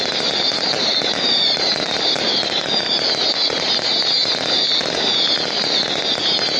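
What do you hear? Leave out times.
Fireworks display: a dense, continuous crackle of small bursts and pops.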